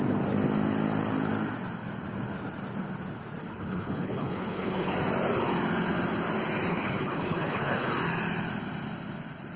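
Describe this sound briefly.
Road traffic going by on a city street, with motorcycle engines passing close.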